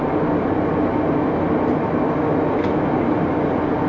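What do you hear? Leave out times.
83-year-old Baby Axelson geared-head engine lathe running steadily under power, a constant mechanical noise with a few faint held tones from its drive.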